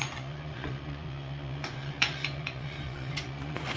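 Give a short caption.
Scattered light clicks and clinks of small hard objects being handled, over a steady low hum.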